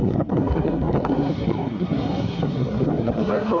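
A pack of grass-track racing sidecar engines revving hard together at a race start, a loud rough blur of many engines, with wind on the microphone. A loudspeaker commentary voice comes in near the end.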